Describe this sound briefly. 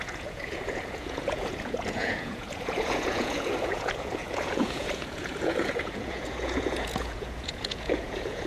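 Small sea waves lapping and sloshing against shoreline rocks in irregular surges, with small splashes and gurgles.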